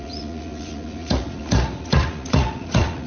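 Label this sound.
power hammer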